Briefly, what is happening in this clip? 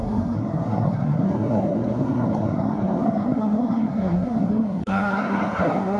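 Race truck engines revving hard on a dirt autocross course, their pitch rising and falling again and again as they accelerate and lift off.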